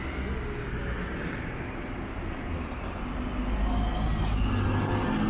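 Street traffic: car and other motor vehicle engines running past, growing louder about four seconds in.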